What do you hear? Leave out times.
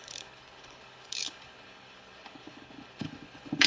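Scattered metal clicks, scrapes and rattles of a hand tool working a pin out of a Toyota E153 transaxle's aluminium case.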